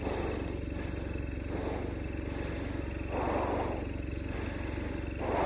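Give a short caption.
BMW R1200RT's boxer-twin engine idling steadily.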